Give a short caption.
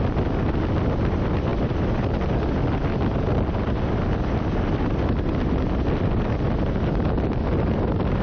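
Steady, loud wind rushing over the microphone on a moving motorcycle, the Aprilia Tuareg 660's parallel-twin engine only faintly heard beneath it as a low drone at times.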